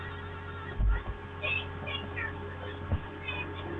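Low thumps of something being handled close to the microphone, the loudest about a second in and a smaller one near three seconds, over a steady electrical hum, with a few faint short high chirps between them.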